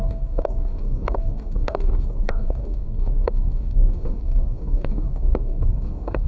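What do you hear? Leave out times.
A car rolls slowly over a rough gravel road with a steady low rumble from the tyres and engine.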